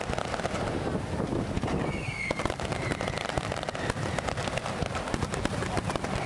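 Firework finale barrage: aerial shells bursting in quick, overlapping succession, a steady run of bangs with no pause. A short high whistle sounds over the bangs three times: near the start, about two seconds in, and near the end.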